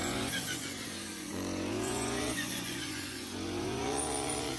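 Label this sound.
brush cutter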